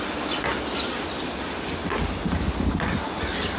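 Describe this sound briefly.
Basketball bouncing on an asphalt street as it is dribbled: short sharp bounces at irregular intervals, sometimes two or three in quick succession.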